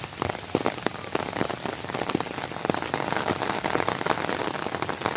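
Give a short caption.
Steady rain falling: a dense, even patter of many drops on grass and standing water.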